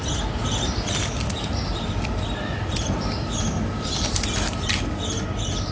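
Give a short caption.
Hands handling packaged snacks and candies on a tabletop.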